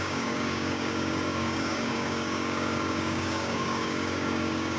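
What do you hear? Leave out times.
Steady mechanical hum of an industrial sack-sewing machine and factory machinery running, at a constant level with no change in speed.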